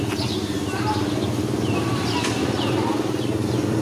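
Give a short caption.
Scattered short, high chirping calls, several sliding down in pitch, over a steady low drone.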